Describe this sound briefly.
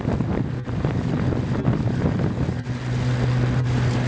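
Johnson outboard motor on an aluminium fishing boat running at steady cruising speed, a low even drone.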